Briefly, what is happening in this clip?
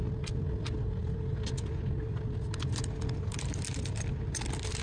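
Small plastic 3D jigsaw puzzle pieces clicking now and then as they are handled and pressed together.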